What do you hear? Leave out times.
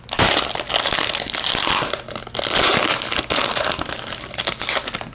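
Shiny foil wrapper of a Panini Prizm basketball card pack crinkling and tearing as it is pulled open by hand: a run of sharp crackles.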